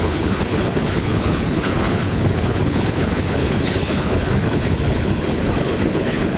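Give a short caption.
Freight train of tank cars and covered hoppers rolling past close by: a steady, loud noise of steel wheels running on the rails, with a few sharp clicks.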